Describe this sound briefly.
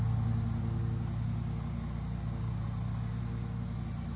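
Zero-turn mower's 779cc Honda V-twin engine running steadily with its 60-inch deck cutting tall wet grass, growing fainter as the mower drives away.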